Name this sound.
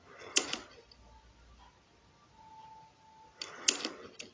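toy acrobat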